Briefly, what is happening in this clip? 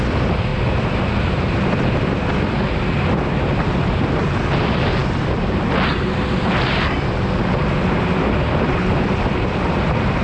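Honda PCX scooter riding at speed through a road tunnel: steady wind rush on the microphone over the low hum of its single-cylinder engine and tyre noise.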